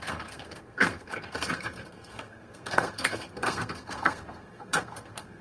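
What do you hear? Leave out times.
Irregular light clicks and clatter of painting tools being handled while a brush is picked out, a few knocks louder than the rest.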